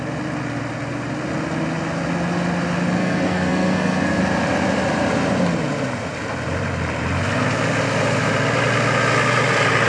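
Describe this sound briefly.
Four-wheel-drive vehicle engine driving along, its pitch rising and falling several times as it revs and eases off.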